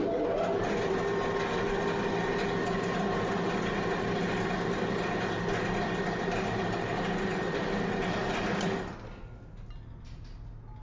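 Electric factory machinery switched on at a wall switch: it starts abruptly and runs with a steady mechanical hum and whir of several held tones for about nine seconds, then is switched off and winds down.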